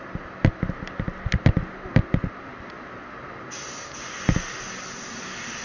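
Spray gun hissing with compressed air as it lays on white top coat, starting about three and a half seconds in, over the steady rush of the spray booth's airflow. Before that comes a quick string of knocks and thumps.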